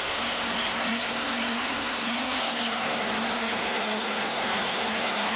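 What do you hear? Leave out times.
A New Holland Limited Pro Stock pulling tractor's turbocharged diesel engine running flat out under load as it drags the sled. The engine note holds steady, with a steady high whine above it.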